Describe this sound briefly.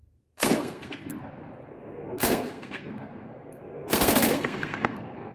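Short-barrelled RPD light machine gun (7.62×39 mm) firing.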